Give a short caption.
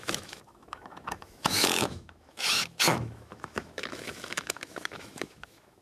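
Work sounds of fastening greenhouse plastic to a wooden batten: plastic sheeting crinkling and rustling, scrapes and knocks, and short bursts from a cordless drill driving screws into the wood.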